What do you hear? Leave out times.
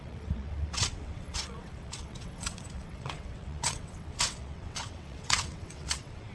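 Honor guards' metal-tipped boots striking stone slabs in a steady marching cadence.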